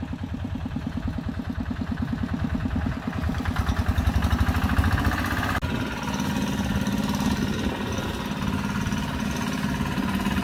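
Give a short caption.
Two-wheel hand tractor's single-cylinder diesel engine running with a fast pulsing beat.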